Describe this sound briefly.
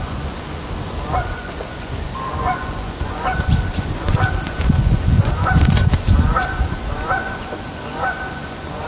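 Birds calling off-screen.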